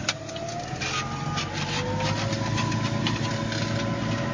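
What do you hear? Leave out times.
Claas Arion 440 tractor's four-cylinder diesel engine running under load with the plough.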